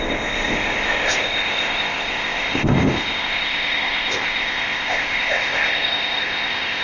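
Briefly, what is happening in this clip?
Steady hiss and hum of a room with a few faint, indistinct voices in the background, with two thin steady tones running through it.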